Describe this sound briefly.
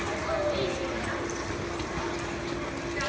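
A horse's hooves clip-clopping over the ground, with a steady low hum behind them.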